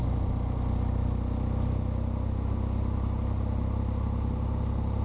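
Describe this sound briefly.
BMW R1200 GS Adventure's boxer twin engine running under way at road speed, with wind rush over the microphone.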